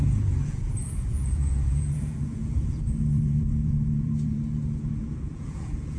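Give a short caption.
Exhaust of a Honda Accord 3.5-litre V6 with its muffler deleted, running while driving.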